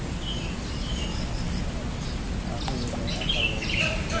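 Small birds chirping in short, scattered calls over a steady low rumble of outdoor background noise.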